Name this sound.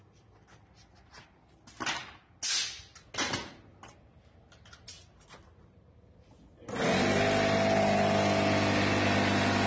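staple gun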